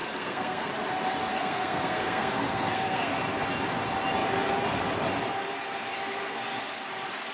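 Open-sided parking tram running, heard from on board: a dense rumble with a steady high whine over it. Both fall off about five seconds in.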